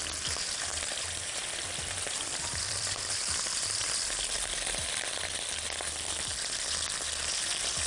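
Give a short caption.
Beef cubes sizzling in hot oil and butter in a wok as they are laid in one piece at a time: a steady hiss with scattered spitting crackles. The cold meat goes in gradually so the pan stays hot and the meat sears without letting out its water.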